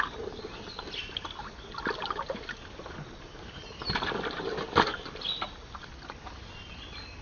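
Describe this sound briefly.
Muddy ditch water sloshing and splashing as a man works by hand in the mud, with scattered clicks and knocks.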